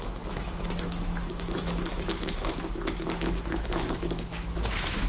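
A person gulping water from a plastic bottle: a run of small swallowing clicks and ticks of the plastic, over a faint steady hum.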